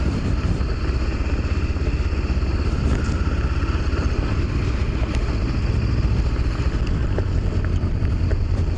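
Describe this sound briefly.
Honda CB500X's parallel-twin engine running as the motorcycle rolls along at low speed, with wind noise over the action-cam microphone.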